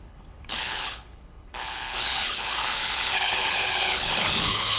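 Cordless drill triggered for a short burst, then running steadily for about three and a half seconds as it drills the second mounting hole into the generator's frame.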